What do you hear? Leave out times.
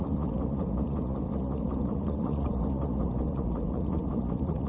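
Tow truck's engine idling steadily, heard from inside the cab: an even low rumble with a fast, regular pulse.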